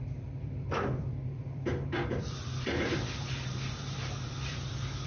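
A few short knocks, the loudest about two and a half seconds in, then a steady hiss that starts at about the same moment and cuts off at the end, over a constant low hum.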